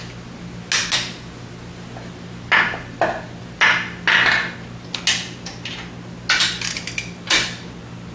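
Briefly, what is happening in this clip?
Irregular sharp metallic clicks and clinks, sometimes several in quick succession, from socket wrenches and a torque wrench working the case-half nuts of a VW Type 1 engine as they are tightened to 15 foot-pounds.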